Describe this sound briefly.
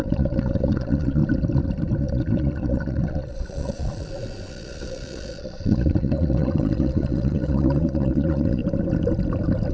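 A scuba diver breathing underwater through a regulator.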